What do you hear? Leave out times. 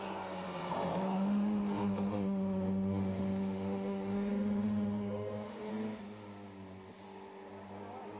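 Rally car engine driven hard, its pitch climbing and dropping repeatedly as it works up through the gears and lifts off between them.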